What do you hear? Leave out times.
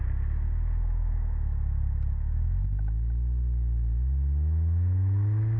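Exhaust note of a 2005 Honda Civic Si's 2.0-litre four-cylinder through a Tanabe Medallion cat-back, heard at the tailpipe while accelerating.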